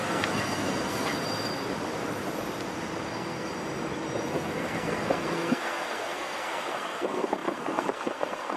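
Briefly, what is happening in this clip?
KiHa 11 series diesel railcars moving slowly through the yard, with their diesel engines running and the wheels squealing on the curves.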